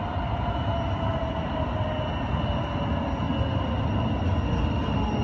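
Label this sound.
light rail train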